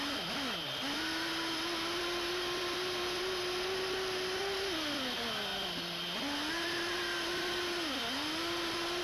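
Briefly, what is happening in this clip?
SH PT21-P3 3.48 cc nitro glow engine of a 1/8 RC buggy, heard from a camera mounted on the car. It idles steadily with a few short blips of throttle.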